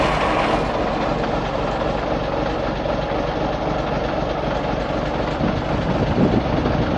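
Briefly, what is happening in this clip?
Volvo Olympian double-decker bus's diesel engine starting up.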